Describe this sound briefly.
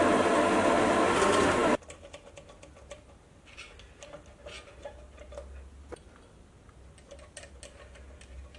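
Milling machine spindle drilling a hole in mild steel with a twist drill.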